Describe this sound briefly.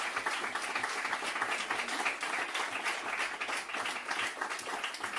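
A crowd applauding with steady, dense clapping.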